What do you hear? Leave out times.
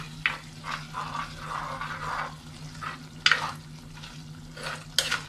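A plastic ladle stirring thick curry in a clay pot, with a handful of sharp scrapes against the pot at irregular intervals over the soft sizzle of the simmering curry.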